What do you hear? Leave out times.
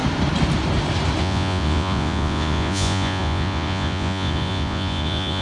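Kurigram Express intercity train running away down the line, its low rumble gradually fading.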